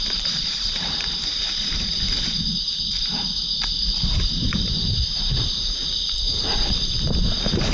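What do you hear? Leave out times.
Steady high insect drone from the forest, with footsteps and rustling as someone moves through the undergrowth.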